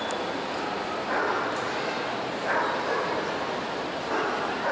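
Dogs barking and yelping across a large, busy exhibition hall, over a steady din of crowd chatter, the barking swelling in bouts every second or so.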